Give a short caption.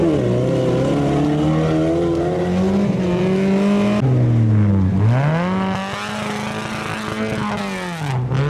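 Off-road 4x4 engines revving hard, the pitch rising and falling again and again as they accelerate and ease off.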